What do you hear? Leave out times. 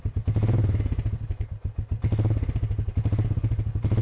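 Royal Enfield Meteor 350's 349cc single-cylinder air-oil-cooled engine starting on the button and settling into a steady, even thump at idle through its stock exhaust.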